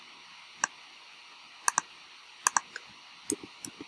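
About seven faint computer mouse clicks, several in quick pairs, over near silence.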